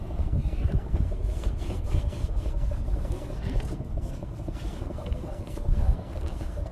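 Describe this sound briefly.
Uneven low rumble of wind and water around a small wooden fishing boat, with a few knocks on the boat.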